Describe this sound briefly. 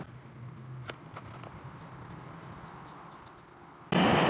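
Propane torch burning with a steady rushing noise as it heats a steel disc held in tongs.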